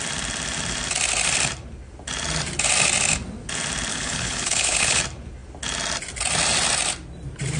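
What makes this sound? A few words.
camera shutter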